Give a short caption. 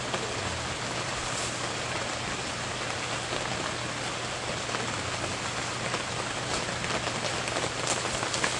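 Steady rain falling on a fabric canopy roof, an even hiss throughout.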